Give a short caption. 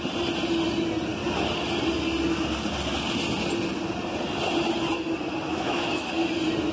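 Freight train of covered hopper cars rolling past close by: the steady rumble of steel wheels on the rails.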